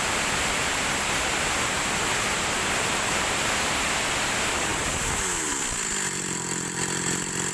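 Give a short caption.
Echo (Kioritz) 39cc two-stroke chainsaw running with the chain free.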